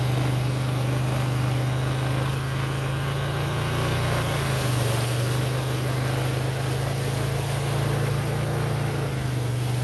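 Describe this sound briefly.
ATV engine running at a steady, held throttle, its pitch dipping briefly a few times as the throttle eases and picks up again.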